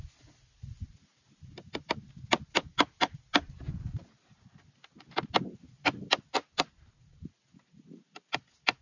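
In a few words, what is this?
wood strikes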